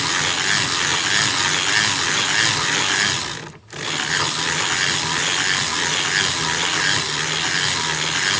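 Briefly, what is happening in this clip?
Hand-cranked circular sock machine knitting: a steady mechanical clatter of the needles and cam parts as the cylinder is turned round, row after row.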